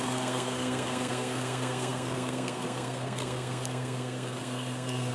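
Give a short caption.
PowerSmart 80V 26-inch dual-blade cordless electric lawn mower running and cutting grass with its side-discharge chute fitted. Its motors give a steady hum that fades slightly as the mower moves away.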